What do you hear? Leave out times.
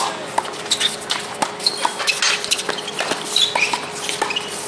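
Tennis balls being struck by rackets and bouncing on a hard court during a doubles rally: many sharp pops in quick, irregular succession, with short high squeaks among them and a faint steady hum underneath.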